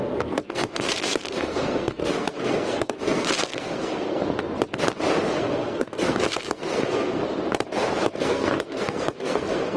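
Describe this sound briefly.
Consumer firework cakes firing non-stop.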